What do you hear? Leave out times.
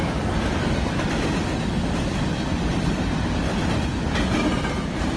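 Freight train of covered grain hopper cars rolling past close by: a loud, steady rumble of steel wheels on the rails.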